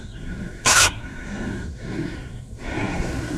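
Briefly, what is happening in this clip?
Rustling handling noise.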